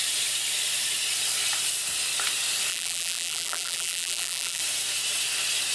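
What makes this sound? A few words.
faucet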